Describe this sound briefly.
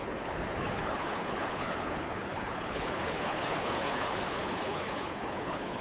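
Ocean surf breaking and washing up the shore: a steady rush of waves.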